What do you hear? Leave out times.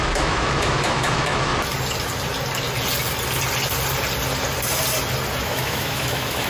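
Diced potatoes bubbling and sizzling gently in olive oil in a frying pan over low heat.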